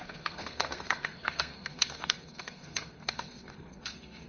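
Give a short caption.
Seed packet crinkling in the hands, with a run of small sharp clicks and crackles as broccoli sprout seeds are shaken out onto a plastic mesh sprouting tray.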